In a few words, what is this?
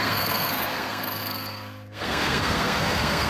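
surf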